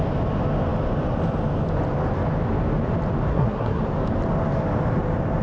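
Loud, steady ship's machinery noise during unmooring: a deep rumble with a faint constant hum above it.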